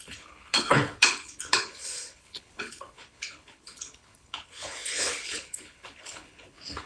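Eating sounds at a shared meal: chopsticks and spoons clicking and scraping against ceramic bowls, with chewing in between. The loudest clatter comes about half a second in.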